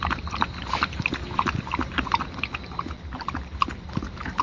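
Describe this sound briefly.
Thirsty dog lapping water from a plastic mug.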